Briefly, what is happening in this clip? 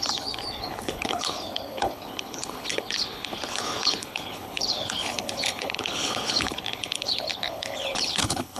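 Scattered small clicks and taps of a key and fingers pushing on the clip of a Holden VY Commodore's plastic outer B-pillar trim to release it.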